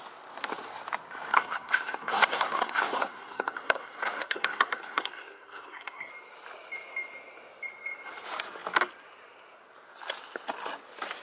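Leaves and vine stems rustling and crackling in a hand as a plant is pulled up by the roots and handled, in irregular bursts, busiest in the first half and again near the end.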